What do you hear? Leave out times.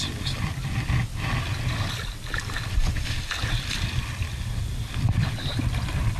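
Water sloshing and splashing as a hooked sea bass is drawn to the surface and scooped into a landing net. Under it runs a steady low rumble.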